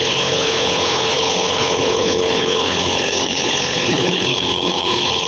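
12-volt DC sprayer-pump motor running steadily with an even hum of several tones, pumping water out of the spray gun as a fine mist.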